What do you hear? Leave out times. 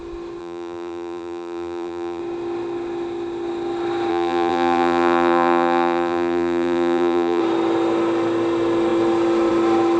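Electric Align T-Rex 500E RC helicopter in scale MD500 body flying in toward the microphone.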